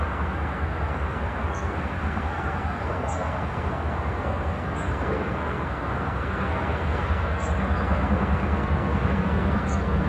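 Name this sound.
diesel locomotive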